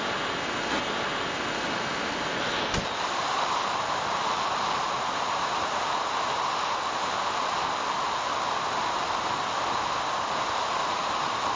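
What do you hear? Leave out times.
Steady hiss of static on the analog FPV video link's audio channel.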